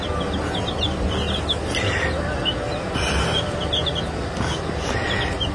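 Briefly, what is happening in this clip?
A flock of three-week-old chicks (White Leghorns, Domineckers, Barred Rocks) peeping faintly and on and off over a light steady outdoor background noise.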